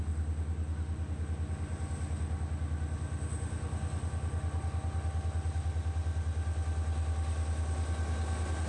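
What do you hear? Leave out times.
Diesel-electric freight locomotive, an EMD SD40-2 with its 16-cylinder two-stroke turbocharged engine, approaching at track speed with a steady low rumble that slowly grows louder as it nears and passes.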